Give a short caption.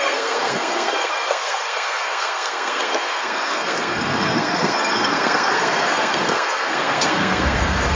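City street ambience: a steady wash of traffic noise.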